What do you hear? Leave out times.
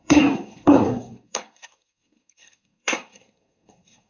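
3D-printed plastic iris box being turned by hand: the plastic rings and leaves scrape and click against each other as the top cover rotates.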